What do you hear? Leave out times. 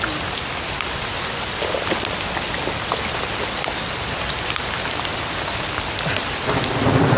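Light rain: a steady hiss with sharp, irregular ticks of single drops striking the camera close to the microphone.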